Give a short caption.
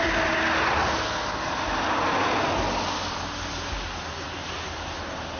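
Traffic passing on the road: vehicles rise and fade as they go by.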